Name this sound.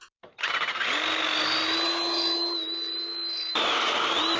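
drill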